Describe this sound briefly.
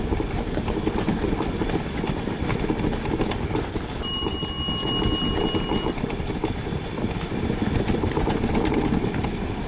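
Mountain bike rolling over a trail: a steady rumble from tyres and frame with many small rattling knocks.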